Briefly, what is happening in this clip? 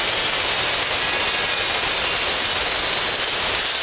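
Handheld electric tile cutter running through a ceramic wall tile: a steady, harsh hissing grind with a faint high whine, unbroken throughout.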